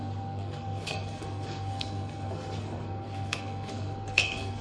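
Knife cutting along the popped rib joints of a fallow deer's saddle: a few short, faint clicks and scrapes of the blade against bone, over a steady background hum.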